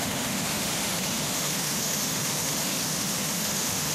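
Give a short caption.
A pack of racing go-karts running together on a dirt track, their small engines making a loud, steady drone.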